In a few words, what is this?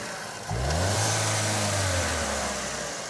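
car engine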